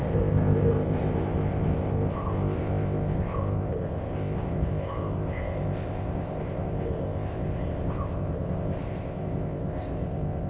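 Subway train running on the steel elevated structure overhead: a loud, steady rumble with short high wheel squeals now and then.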